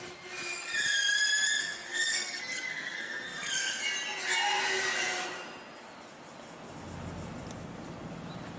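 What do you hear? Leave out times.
JR East E231 series electric commuter train pulling in and braking to a stop. A high whine rises slightly as it approaches.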